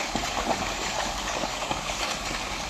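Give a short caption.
A pair of bullocks and a plough wading through a flooded, muddy field: steady, irregular splashing and squelching of hooves and the plough in water and mud.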